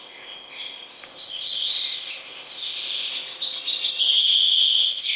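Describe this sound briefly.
Goldfinch × canary mule, a hybrid sired by a Balkan goldfinch, singing: long phrases of fast, high trills and twittering broken by short pauses.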